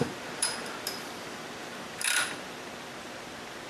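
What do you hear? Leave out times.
Hand ratchet wrench working a socket on a tightened grub screw in a steel housing: a few metal clinks and a short scrape.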